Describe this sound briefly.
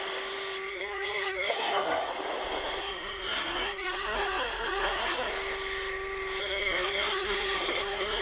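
Jet cockpit audio on a night approach: a steady electrical hum over engine and air noise, swelling now and then.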